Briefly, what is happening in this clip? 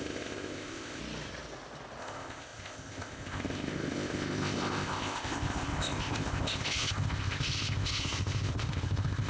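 A small vehicle's engine running.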